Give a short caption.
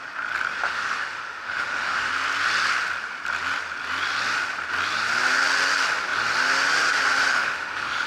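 Zenair 701 light aircraft's engine and propeller running at low power while taxiing on a rough dirt strip.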